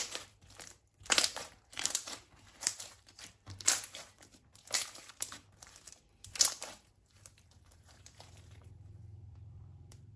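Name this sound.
slime materials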